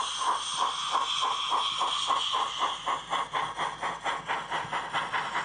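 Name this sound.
model locomotive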